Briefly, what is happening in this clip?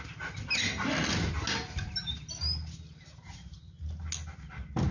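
German Shepherd dog panting.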